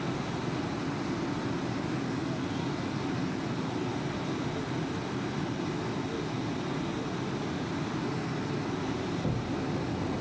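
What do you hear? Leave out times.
Steady cabin noise inside a Boeing 757-200 in flight: the drone of its Rolls-Royce RB211-535E4B engines mixed with the rush of air along the fuselage.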